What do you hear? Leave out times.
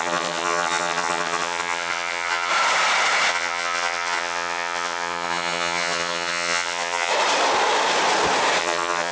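ÖBB Taurus electric locomotive hauling a mixed freight train, approaching and steadily growing louder.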